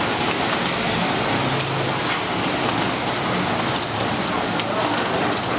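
Photocopier running, a steady noise with scattered light clicks as copied pages feed out into the output tray.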